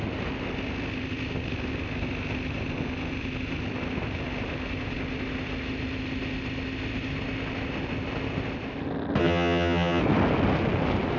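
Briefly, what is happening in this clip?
Wind rushing over the microphone of a camera riding on a bicycle at speed.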